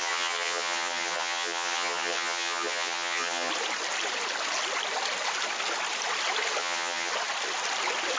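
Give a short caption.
River water rushing steadily over shallow rapids and stones, an even, unbroken wash of sound.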